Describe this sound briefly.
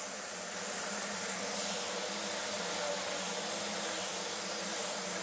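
A pneumatic brad nailer fires a few sharp shots into a wooden box over a steady hum.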